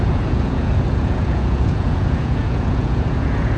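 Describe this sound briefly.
Steady low rumble of vehicle noise, even and unchanging throughout.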